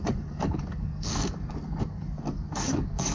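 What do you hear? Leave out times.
Hands fitting a Honda Pilot's rear-view mirror and its plastic mount parts at the top of the windshield.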